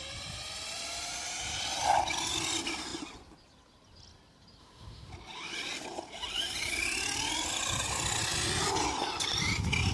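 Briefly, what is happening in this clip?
A 1:10 four-wheel-drive RC car's motor whining as it speeds up and slows down, its pitch rising and falling again and again.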